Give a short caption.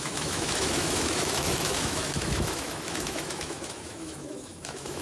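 Domestic pigeons cooing.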